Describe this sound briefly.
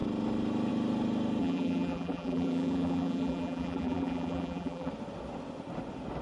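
Honda CB500X's parallel-twin engine pulling away and accelerating up through the gears, its pitch rising and dropping back at each shift.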